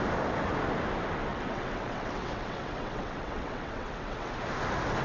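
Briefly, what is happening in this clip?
Surf washing onto a sandy beach, mixed with wind on the microphone.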